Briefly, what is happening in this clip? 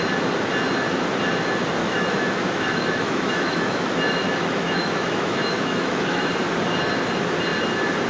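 Commuter train passenger cars rolling slowly past a platform in an underground station, a steady rumble of wheels on rail with a faint high whine over it.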